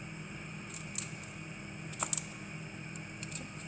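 Small kitchen knife cutting and scraping the papery outer layers and root end off lampascioni bulbs: a few short, crisp snips and scrapes over a faint steady hum.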